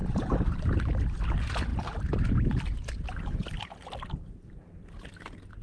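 Wind buffeting the microphone over water splashing and handling noise, busy and loud for the first four seconds, then quieter.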